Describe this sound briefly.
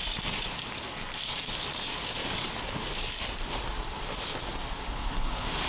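Dry fallen leaves crunching and rustling underfoot, mixed with tent fabric rustling as the tent is raised, in an irregular crackle.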